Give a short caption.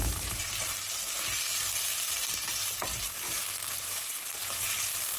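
Sliced onions sizzling in hot oil and ghee in a clay pot, stirred and scraped with a wooden spoon, with a few sharp knocks of the spoon.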